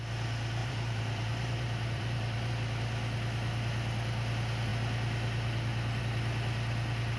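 Concrete mixer truck's engine running steadily at idle, a loud, even low hum.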